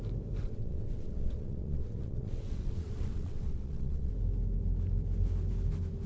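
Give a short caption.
Car engine running with low road rumble, heard from inside the cabin while driving slowly; the engine note drifts gently up and down in pitch.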